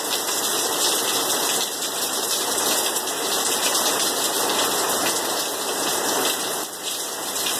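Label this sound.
rain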